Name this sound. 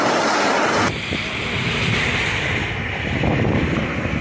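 wind, tram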